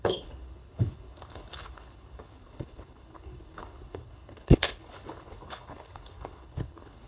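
Cardboard shipping box handled and turned over on a wooden table: a few scattered knocks and taps, the sharpest about four and a half seconds in, with light scraping and rustling between.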